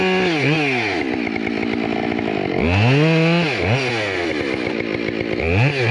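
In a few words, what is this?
chainsaw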